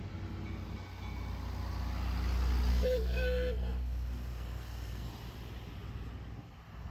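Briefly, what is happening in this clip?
Old vehicles driving past one after another, engines running steadily.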